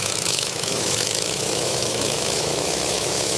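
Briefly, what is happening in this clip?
Engines of several racing lawn tractors running hard together, a steady drone with pitches rising and falling as the machines pass and circle the track.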